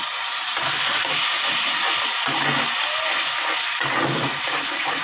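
Onion-tomato spice masala, thinned with a little water, sizzling in a kadai over high heat as it is fried down, with a flat metal spatula scraping and stirring it in several irregular strokes over a steady hiss.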